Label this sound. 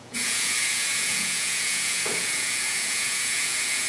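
water tap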